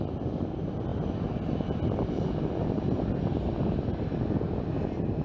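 Boeing 737-800's CFM56-7B turbofan engines running at taxi power as the airliner taxis past: a steady rumble with a faint high whine over it.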